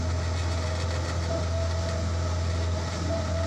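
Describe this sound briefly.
Motorboat engine running steadily under way, a loud, even low drone.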